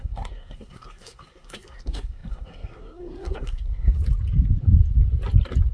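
A goat bleats once, a steady call about a second long, around three seconds in. Light clicks of metal tongs on charcoal come at the start, and a low rumble of wind on the microphone builds in the second half.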